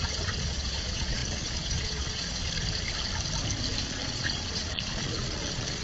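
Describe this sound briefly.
Small garden pond waterfall trickling and splashing steadily into the pond, heard faintly.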